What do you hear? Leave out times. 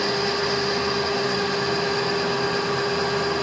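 Paulimot PM4000 metal lathe running steadily with a constant whine.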